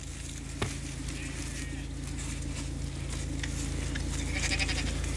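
A few sheep bleating among a crowding flock, over the steady low hum of an idling vehicle engine that grows gradually louder.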